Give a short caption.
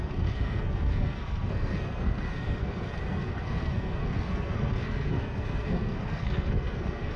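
Wind buffeting the microphone of a camera on a moving bicycle: a steady low rush that surges and dips, with the bike's tyres rolling over the concrete deck beneath it.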